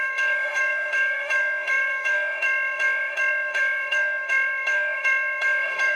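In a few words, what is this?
crossing bell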